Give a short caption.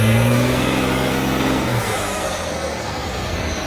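Trial truck's engine revving under load as it works through deep mud.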